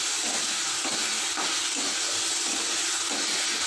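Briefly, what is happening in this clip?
Masala paste sizzling in a steel kadai.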